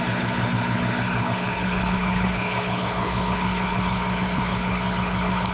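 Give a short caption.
Hot air rework station blowing over a RAM module on a board preheater, desoldering its memory chips: a steady blower hiss with an electrical hum and a steady whine.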